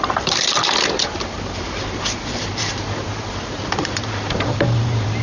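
Light clicking and clatter of makeup things being handled on a table, such as brushes and a compact eyeshadow palette. A quick run of clicks comes near the start and a few single clicks follow around three and a half and four and a half seconds in, over a faint low hum.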